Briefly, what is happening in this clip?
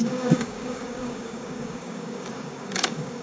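Honeybees buzzing in flight around opened hives, a steady hum that swells louder now and then as bees fly close by. A few short knocks of wooden hive boxes being handled come through the buzz.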